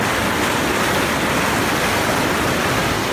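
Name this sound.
floodwater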